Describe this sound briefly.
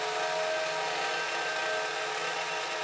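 Angle grinder with a 1/8-inch cut-and-grind disc running and lightly scoring a weld seam in steel plate: a steady whine with hiss.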